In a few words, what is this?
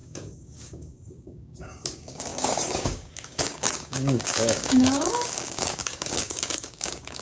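chip bag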